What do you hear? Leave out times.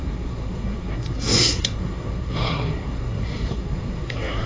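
A person's mouth sounds while eating.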